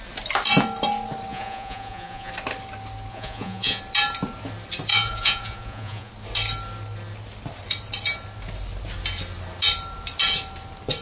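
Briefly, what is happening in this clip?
A dog's paws and claws knocking against a metal roasting pan as it steps in and out of it: about a dozen sharp metallic clinks, with the pan ringing on after the louder ones.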